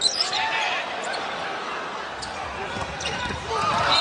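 Indoor volleyball rally on a hardwood court in a large gym: a steady crowd murmur, sneakers squeaking, and several sharp hits of the ball. The crowd gets louder near the end.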